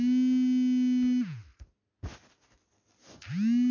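Smartphone alerting to an incoming call: a low buzzing tone that slides up at the start, holds steady for about a second and a half, then slides down and stops. It starts again about three and a half seconds in.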